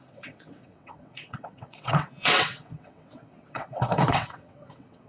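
Hockey card pack being handled and opened: a few short rustles and crinkles of wrapper and card stock, the loudest about two seconds in and again about four seconds in.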